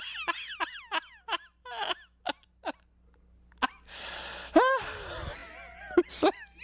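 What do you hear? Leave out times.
A man laughing hysterically in high-pitched shrieks and gasps.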